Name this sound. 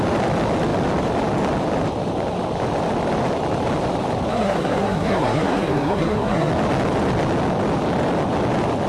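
wind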